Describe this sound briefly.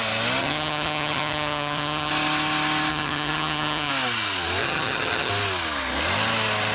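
Stihl HS56C two-stroke hedge trimmer trimming a shrub, its engine revving up and dropping back toward idle several times as the throttle is let off and squeezed again.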